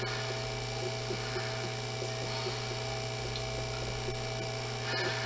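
Steady low electrical mains hum with a fainter steady higher tone above it, running unchanged.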